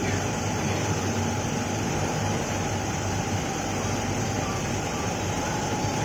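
Steady hum and hiss of a garment workshop's machinery and fans, with a constant thin whine running through it and no separate knocks or clicks.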